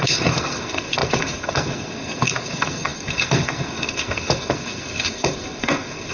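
Irregular small clicks and taps of a screwdriver working on the plastic extruder assembly of a Gmax 1.5 XT 3D printer while it is taken apart.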